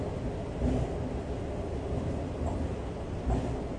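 Shanghai Metro Line 4 subway car running, heard from inside the carriage: a steady low rumble of wheels on track, with two heavier thumps, about a second in and near the end.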